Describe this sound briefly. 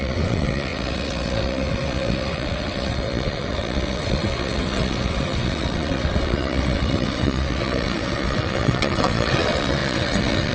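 Kobelco SK140 hydraulic excavator running under load while digging rock and swinging to a dump truck: a steady low drone of engine and hydraulics.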